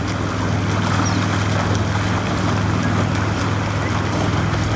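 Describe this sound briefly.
Shallow water lapping over sand with wind rumbling on the microphone and a steady low hum underneath.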